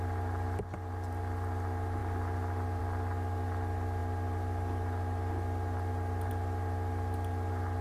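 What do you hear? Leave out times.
Steady electrical hum on the recording, a low drone with a row of higher overtones that never changes.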